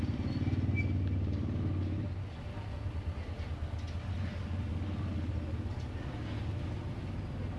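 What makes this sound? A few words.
vehicle engine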